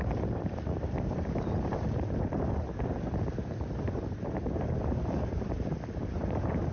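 Wind buffeting the microphone over open water, a steady, heavy low rumble mixed with the wash of choppy sea and boat noise.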